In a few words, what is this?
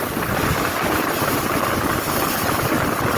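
speedboat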